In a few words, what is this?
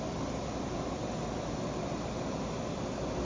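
monorail car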